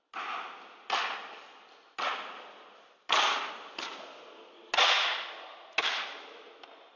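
Basketball dribbled on a wooden gym floor: sharp bounces about once a second, each ringing out in a long echo. The bounces come quicker near the end.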